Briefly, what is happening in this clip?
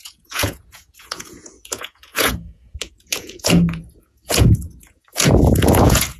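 Hands kneading, squeezing and stretching a large lump of glossy slime: wet squishing broken by many sharp, irregular clicks and pops.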